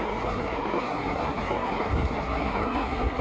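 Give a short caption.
Shallow snowmelt creek running over rocks: a steady, even rush of water.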